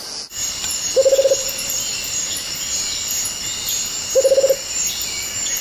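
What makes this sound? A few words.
trogon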